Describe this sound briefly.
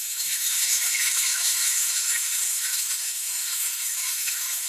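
Turmeric-and-chilli-marinated rohu fish pieces sizzling as they shallow-fry in hot oil in a kadai.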